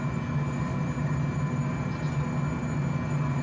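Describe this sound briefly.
Steady roar of a glass shop's gas burners and blower fans running, with constant hum tones and a few faint clicks.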